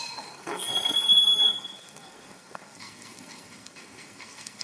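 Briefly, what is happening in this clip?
Two blasts of a 5-inch gauge live steam locomotive's whistle.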